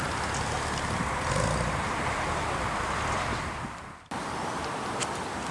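Steady low rumble of a car engine running, over outdoor background noise. The sound fades and then cuts back in abruptly about four seconds in.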